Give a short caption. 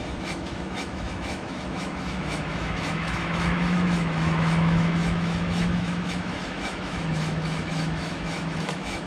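Hand saw cutting through a tree branch in quick, even back-and-forth strokes.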